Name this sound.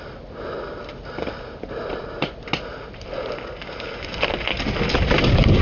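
mountain bike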